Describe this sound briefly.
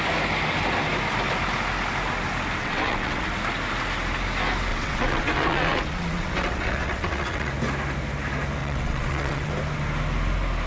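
Hino Ranger tanker truck's diesel engine running as it rolls slowly past, tyres churning through shallow floodwater with a rising hiss of water.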